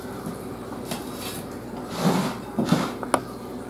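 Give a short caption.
Kitchen clatter of a pan set down and a knife and spatula knocking on a wooden cutting board and a plate, as a quesadilla is cut into slices.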